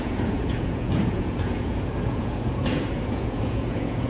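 Steady low rumble of background noise, with a few faint clicks and brief higher sounds over it.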